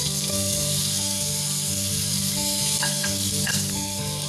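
Chopped onion and green chilli sizzling as they hit hot oil with cumin seeds in a frying pan: a steady sizzle, with two sharp clicks about three seconds in.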